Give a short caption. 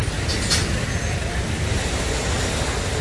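Steady low rumble of street traffic.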